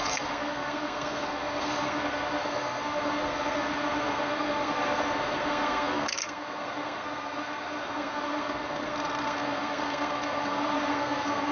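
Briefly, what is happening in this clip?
Stationary JNR Class EF64 electric locomotive humming steadily while it stands with its pantograph raised.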